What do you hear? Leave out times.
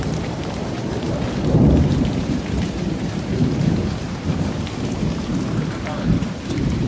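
Steady heavy rain.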